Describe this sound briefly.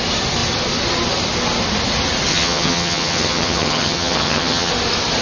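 Steady street ambience: a continuous hiss and low rumble with a faint steady hum, and a few faint clicks.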